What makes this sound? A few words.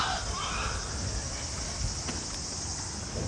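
voice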